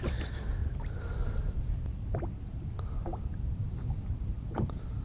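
Low wind-and-water noise around a small fishing boat, with a short high squeak near the start and a handful of light knocks and clicks scattered through.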